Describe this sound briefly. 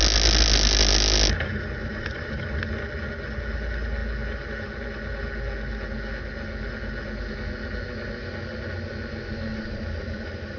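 Sport motorcycle ridden on track, heard from on board: the engine and heavy wind noise, the engine note rising and falling slightly.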